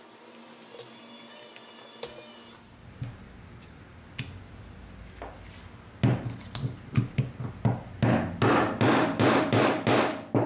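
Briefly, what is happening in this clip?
Small hammer tapping steel axle rods into a toy truck's stacked wheels: a few light metal clicks as the parts are handled.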